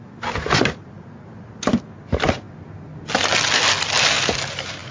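A cardboard shoebox being opened: a short scrape and two light knocks as the lid comes off, then tissue paper crinkling for about two seconds as it is pulled out of the box.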